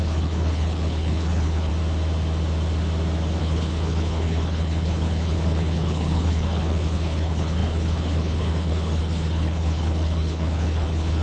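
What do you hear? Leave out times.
Cessna 152's four-cylinder Lycoming engine and propeller droning steadily in cruise flight, a constant low hum heard from inside the cockpit.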